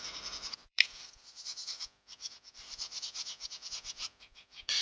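Hand sanding a 9ct gold watch case part with a small piece of abrasive: quick, scratchy back-and-forth strokes, interrupted once by a short click about a second in. A louder, steady hiss starts near the end.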